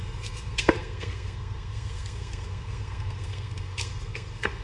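Jute mallow (saluyot) leaves being picked off their stems by hand: a few short, sharp snaps and light rustling, the loudest about a second in, over a steady low hum.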